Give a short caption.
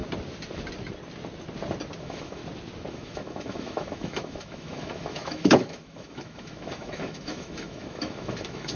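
Strong wind buffeting and rattling the fabric walls of a pop-up ice-fishing shack: a steady rumble with many small clicks and rattles.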